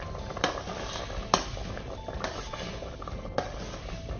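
Metal ladle stirring soup in a stainless steel pot, knocking against the pot about four times at irregular intervals over a steady low hiss of liquid.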